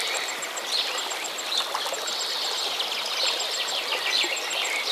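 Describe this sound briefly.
Outdoor nature ambience.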